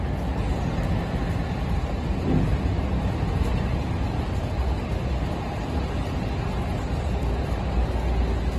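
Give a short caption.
Diesel freight locomotives running as the train approaches: a steady low rumble.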